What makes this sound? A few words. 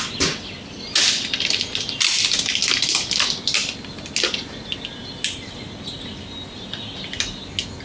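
paper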